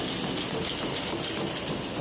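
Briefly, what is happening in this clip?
Radiator production-line machinery running, a steady, loud mechanical clatter of many small rapid clicks over a constant noisy hum.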